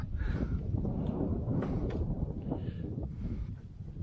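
Wind buffeting the microphone, with a plastic kayak hull scraping through shallow water and grass as it is pushed ashore, and a few sharp knocks along the way.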